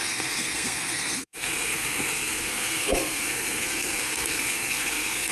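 Steady rushing hiss, broken by a brief dropout about one and a half seconds in, with a single knock about three seconds in.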